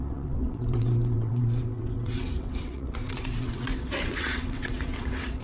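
Chewing a mouthful of burrito: wet mouth noises that come and go, busiest in the middle, over a steady low hum.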